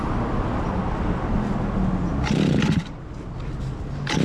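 Kawasaki TF22 engine pump's small two-stroke engine running unevenly, then two short loud bursts of engine noise about two seconds apart with a quieter dip between them. The engine is faltering while its carburettor air screw is being set after a cleaning.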